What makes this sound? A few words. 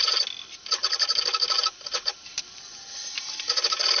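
file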